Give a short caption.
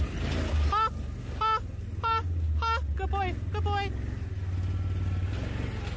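A dog team pulls a wheeled dryland rig along a dirt trail, with a steady low rumble from the rolling rig.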